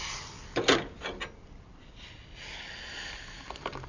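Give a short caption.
Wooden spoon stirring a thick raspberry and honey sauce in a small stainless steel saucepan.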